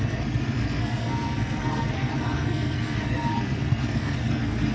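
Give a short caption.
Steady low rumble of busy restaurant background noise, with indistinct chatter from other diners.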